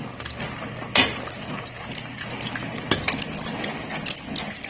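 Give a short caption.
Wooden spoon stirring a thick tomato and ground beef sauce in a stainless steel pot, with a few sharp knocks of the spoon against the pot.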